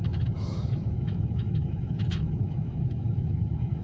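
Car cabin noise while driving slowly: a steady low rumble of engine and tyres, with a few faint clicks.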